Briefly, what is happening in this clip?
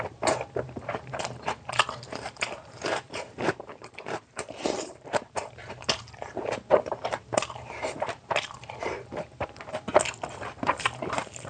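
Close-miked chewing and mouth sounds of a person eating rice and curry by hand, a dense irregular run of short sharp clicks, with fingers mixing rice on a steel plate.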